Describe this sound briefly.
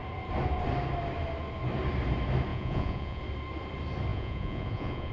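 Keihan 3000 series electric train heard from inside the car, running in a subway tunnel. The motor whine falls slowly in pitch as the train slows, over a steady rumble of the wheels.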